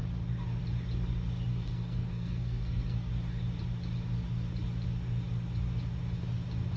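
Steady low electrical hum, with faint quick clicks of a kitten lapping wet food and one faint short chirp about half a second in.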